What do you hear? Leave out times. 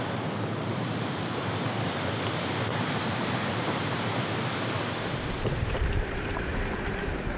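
Steady rushing noise of an Evolve GTX AT electric longboard's all-terrain tyres rolling down a gravel track, mixed with wind on the microphone, with a few short clicks from loose gravel.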